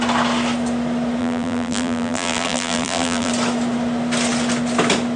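Paper packaging rustling as dry stuffing mix is shaken out of its pouch into a steel saucepan, in a few short bursts with a click near the end, over a steady low hum.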